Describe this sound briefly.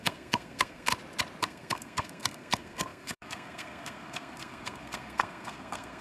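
Pestle pounding red chilies and coarse salt in a stone mortar.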